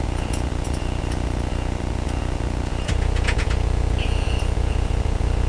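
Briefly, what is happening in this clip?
Thick steel nails clicking and clinking a few times and cloth rustling as the bent nails are handled.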